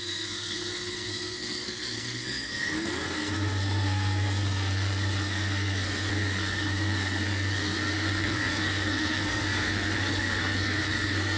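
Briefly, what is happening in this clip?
General Electric helicopter gas-turbine engine in an aluminium-hull jet boat, spooling up with a whine that rises in pitch and grows louder.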